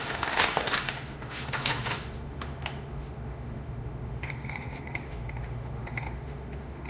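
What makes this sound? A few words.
bolts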